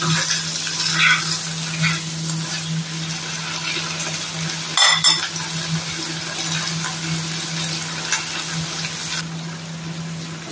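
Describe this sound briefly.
A spoon stirring food in a non-stick frying pan on a gas burner, knocking against the pan with sharp clinks several times over a steady sizzle of frying. A steady low hum runs underneath.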